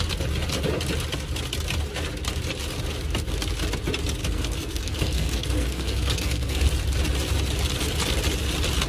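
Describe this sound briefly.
Heavy rain and hail pelting the car's roof and windscreen, a dense, steady hammering of many small impacts heard from inside the cabin, with the engine and tyres running as a low rumble beneath.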